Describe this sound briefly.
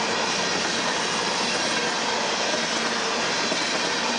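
Empty covered hopper cars of a grain train rolling past. Their steel wheels clatter loudly and steadily on the rails.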